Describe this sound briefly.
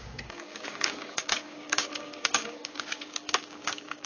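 Quick, irregular plastic clicks and snaps as the SNOO bassinet's mesh netting edge is popped out of the plastic clips around its base.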